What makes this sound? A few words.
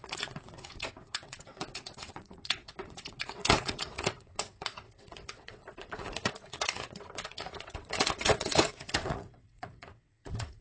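plastic packaging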